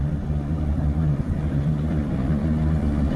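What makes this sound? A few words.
diesel locomotive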